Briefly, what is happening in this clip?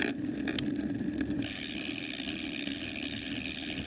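Wind buffeting an action camera's microphone outdoors: a steady, fluctuating rumbling noise with scattered sharp clicks.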